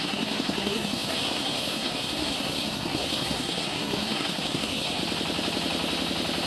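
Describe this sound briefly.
Sawmill band saw and the stationary engine that drives it, running steadily with a rapid, even pulsing beat while the blade rips mahogany into planks.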